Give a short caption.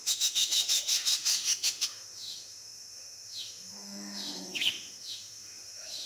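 Rural outdoor background: birds chirping over and over against a steady high hiss.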